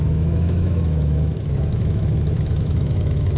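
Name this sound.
motorcycle engine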